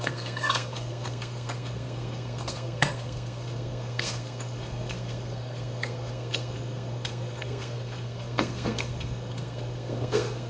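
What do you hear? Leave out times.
Metal spoon scraping and clinking against a stainless steel bowl while bibimbap is mixed and eaten, with scattered sharp clinks.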